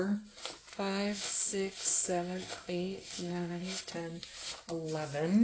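A woman's voice counting aloud, one number after another, about ten in all.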